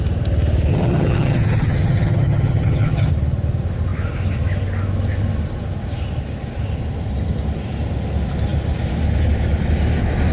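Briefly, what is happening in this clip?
Motor vehicles passing.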